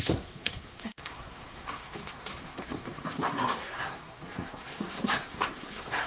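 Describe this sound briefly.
Rat terrier panting and making small whimpering sounds while moving about.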